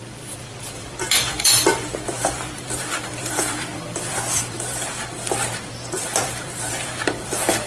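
Hands rubbing and crumbling damp red rice flour in a stainless steel bowl, working hot water evenly through it for puttu: a soft rustle with scattered light taps against the bowl. Two sharp clinks of metal come about a second in, the loudest sounds.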